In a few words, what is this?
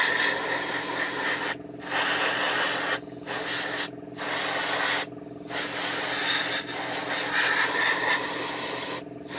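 airbrush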